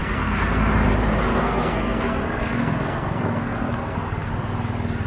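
Road traffic passing close by: the engines of a small pickup truck and a motorbike, heard as a steady drone that swells near the start and again a second or two in.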